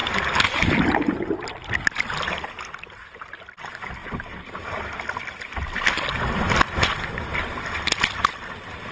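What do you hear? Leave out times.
Whitewater rapids rushing and splashing over a kayak's deck and the camera mounted on it, with many sharp splashes and the loudness surging and falling as waves break over the boat.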